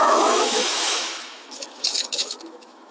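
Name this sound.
brake adjuster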